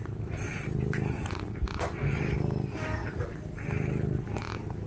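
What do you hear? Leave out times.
Domestic cat purring contentedly while being scratched under the chin.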